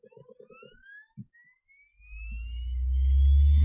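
Optical CD/DVD drive spinning up a disc as it starts reading the Windows 10 install DVD. There is a quick run of clicks in the first second and a single knock, then a whine that climbs steadily in pitch, joined about halfway by a low hum that grows louder.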